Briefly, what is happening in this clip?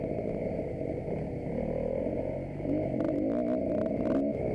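Enduro dirt bike engine running under the rider, muffled, its pitch rising and falling over and over as the throttle is worked along a trail. Many short knocks and clatters from the bike going over rough ground run through it.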